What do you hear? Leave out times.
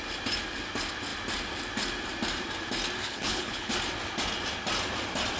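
A train rolling along steadily.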